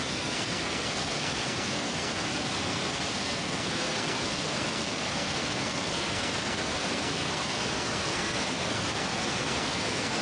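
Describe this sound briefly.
Trümmelbach Falls, a glacier-fed waterfall, rushing through a narrow rock gorge: a loud, steady roar of water.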